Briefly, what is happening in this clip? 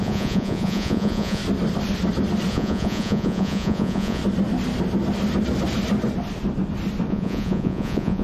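Steam locomotive 80097, a BR Standard Class 4 tank engine, running steadily, heard from the cab.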